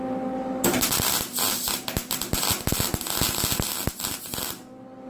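MIG welder arc crackling and popping for about four seconds as it tacks thin sheet-metal fender panel, with a shielding gas rather than flux core. It starts about half a second in and stops sharply, and a steady electrical hum runs before and after.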